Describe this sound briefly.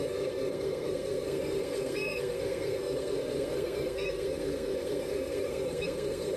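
Hydraulic pump of an RC excavator running steadily with a fast, even pulsing hum as the boom and bucket dig sand. A few short, high beeps come in scattered across it.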